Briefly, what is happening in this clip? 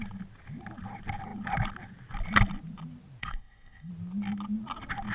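Irregular scraping, clicking and knocking picked up by an underwater camera on a fishing line as the rig is jerked about in the water.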